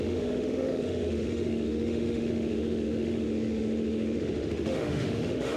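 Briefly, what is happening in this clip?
Yamaha Ténéré 700's parallel-twin engine idling steadily with its exhaust muffler removed, running through the open pipe.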